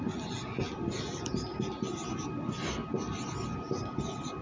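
Marker pen writing on a whiteboard: faint, short scratching strokes of the tip across the board, one after another.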